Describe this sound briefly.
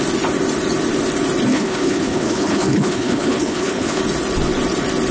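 A fish steak frying in oil in a wok: a steady sizzle.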